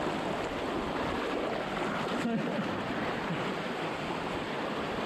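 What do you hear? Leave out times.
Steady rushing of river water with wind on the microphone.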